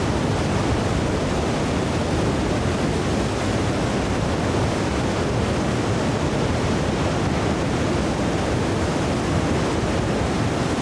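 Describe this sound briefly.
The flood-swollen Winooski River rushing through churning whitewater rapids: a steady, loud rush of water that does not let up.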